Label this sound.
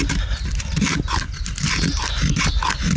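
knife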